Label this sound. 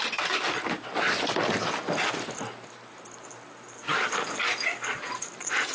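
dog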